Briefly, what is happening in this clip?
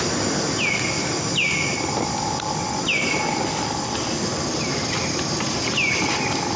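Insects, crickets or cicadas, keep up a steady high drone.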